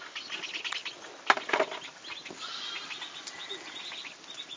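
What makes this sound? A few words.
sheep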